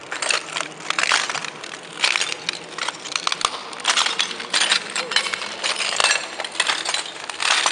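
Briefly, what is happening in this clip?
Shattered sheet glass crunching and cracking underfoot on a glass-covered floor.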